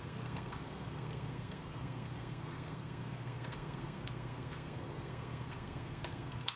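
Kodak Retina IIIc film advance lever being slowly worked through its stroke: irregular faint ticks from the advance and cocking mechanism, with a sharper click near the end as the shutter cocks just before the lever reaches the end of its stroke.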